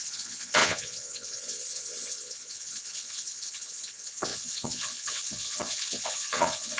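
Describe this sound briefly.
Chopped garlic sizzling in hot oil in a nonstick pot, a steady hiss, with a wooden spatula knocking and scraping against the pot as it is stirred.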